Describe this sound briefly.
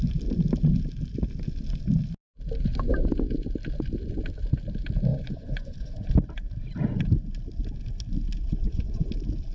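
Water sloshing and gurgling around a camera in the water, muffled and uneven, with scattered clicks.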